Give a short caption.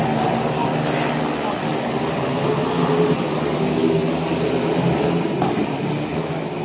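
Speedway motorcycles' single-cylinder engines.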